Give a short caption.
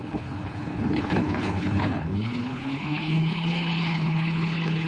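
Industrial blender with a soft-start motor blending food waste and hot water into a slurry. It starts with a rough churning.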